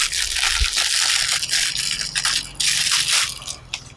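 Clear plastic packaging crinkling and crackling in irregular bursts as a small flexible tripod is pulled out of its bag. It is loudest a little after three seconds in.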